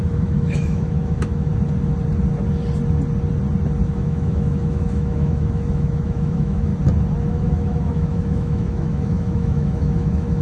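Airliner cabin noise while taxiing on the ground: a steady low rumble of the engines and airframe with a constant hum over it. A couple of faint clicks come about a second and one and a half seconds in.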